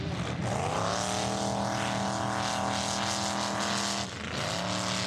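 Mud-bog truck's engine revving hard under full throttle. It climbs in pitch over the first second or two and is held high, drops briefly about four seconds in as the throttle lifts, then climbs straight back up and holds.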